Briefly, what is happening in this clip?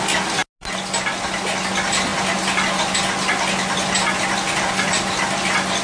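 A mechanical clock ticking with steady, even ticks over a faint steady hum.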